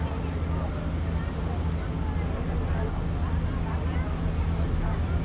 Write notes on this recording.
On a passengers ferry from Klaipeda to Smiltyne. Sennheiser Ambeo headset recording.